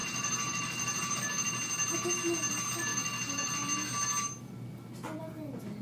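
School bell ringing steadily for nearly five seconds, then cutting off abruptly.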